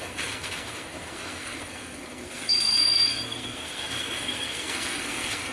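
Loaded BTPN tank wagons of a freight train rolling past with a steady rumble of wheels on rail. About halfway through, the wheels squeal briefly in two high tones, and the lower one lingers for a couple of seconds.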